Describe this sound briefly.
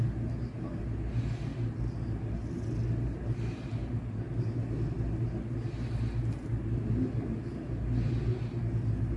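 Cat purring close up: a steady low rumble.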